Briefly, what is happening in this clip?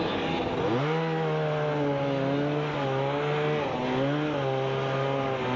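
Fan-cooled two-stroke snowmobile engine running under way, its pitch repeatedly rising and falling as the throttle is worked.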